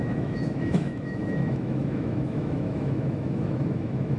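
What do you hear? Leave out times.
Singapore MRT North East Line train standing in a tunnel with a steady low rumble and hum.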